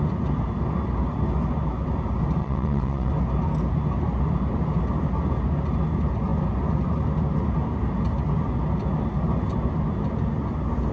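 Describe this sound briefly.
Steady running noise of an electric train heard from inside the passenger car: wheels rolling on the rails under a low, even rumble, with a faint steady whine.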